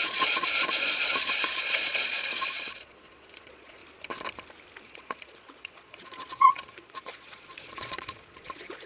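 Fishing reel drag buzzing as a hooked fish pulls line off, a loud rapid rasp that cuts off suddenly about two and a half seconds in. After that, only faint clicks of the rod and reel being handled, with one sharp tick about six and a half seconds in.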